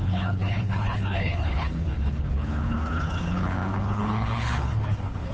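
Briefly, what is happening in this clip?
Car and truck engines pulling away at low speed.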